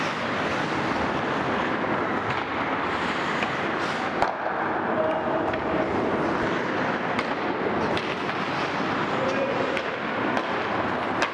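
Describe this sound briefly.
Ice hockey play in a rink: a steady hiss of skates on the ice with a background of voices, and a few sharp clacks of sticks and puck.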